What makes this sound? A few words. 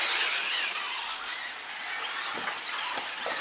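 RC car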